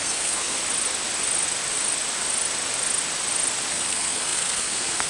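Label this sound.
insect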